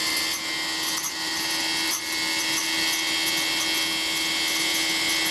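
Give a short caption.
An electric blower whirs steadily, drawing the fire of a miniature steam locomotive's butane gas burner while the boiler raises steam, with the burner's rushing flame underneath. The level jumps abruptly a couple of times.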